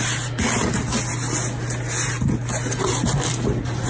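Cardboard box flaps being pulled open and folded back: faint rustling and scraping of cardboard, with a sharp click about half a second in and a few light knocks.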